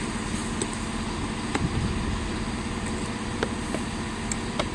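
Steady hum of a ScotRail electric multiple unit pulling out of the platform, with a few faint clicks.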